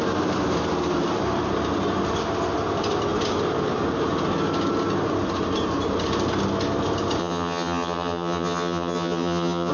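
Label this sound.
bus engine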